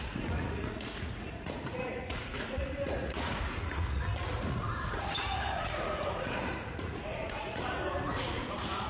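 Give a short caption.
Scattered sharp smacks and thuds of badminton play in a large gym: rackets hitting shuttlecocks and shoes on the wooden floor, from this and neighbouring courts, under background voices.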